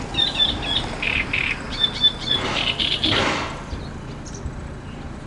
Wyspa Sobieszewska, Gdańsk, Poland - Most i peak 2
Dźwięki mostu i ptaków. rec Rafał Kołacki